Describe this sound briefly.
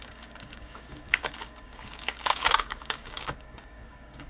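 Sheets of metallic origami foil being handled and leafed through, giving faint crinkles and clicks.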